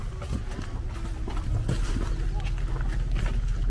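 Footsteps on a grassy dirt path, an irregular series of soft steps, over a low outdoor rumble.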